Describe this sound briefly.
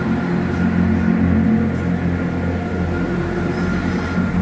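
Diesel engines of a GWR Class 165/166 diesel multiple unit running as the train moves along the platform: a steady low drone with a faint steady whine above it.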